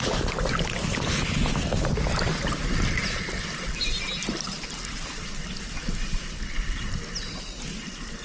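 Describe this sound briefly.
Wind rumbling on the microphone, with faint clicks and handling noise from a spinning rod and reel as line is slowly retrieved.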